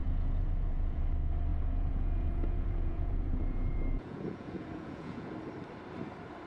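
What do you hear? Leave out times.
Heavy diesel dump trucks and earthmoving machinery running on a dirt site.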